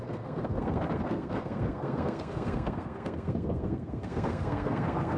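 Wind buffeting the microphone while riding an electric scooter: a loud, rumbling rush. It cuts off abruptly near the end.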